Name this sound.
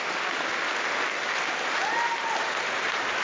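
applause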